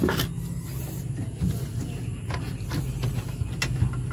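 A few light clicks and knocks of parts being handled, over a steady low hum.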